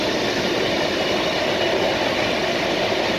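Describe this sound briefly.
Passenger train coach running at speed, heard from inside at the rear of the train: a steady rolling rumble of wheels on rail with a faint whine, without regular rail-joint clicks.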